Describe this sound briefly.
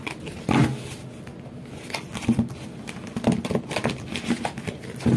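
A deck of oracle cards being shuffled by hand: irregular soft slaps and rustles of the cards.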